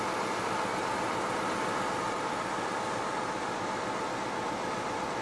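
Truck-mounted Fassi loader crane running steadily while it hoists a load on its cable: an even engine noise with a faint steady whine.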